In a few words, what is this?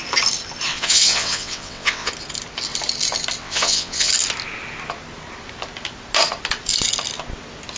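baby toy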